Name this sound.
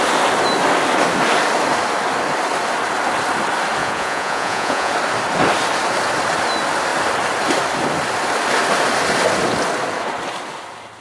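waves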